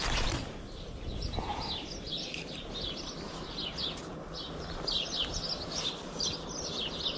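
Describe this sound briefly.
Small birds chirping over and over over a low steady background rumble.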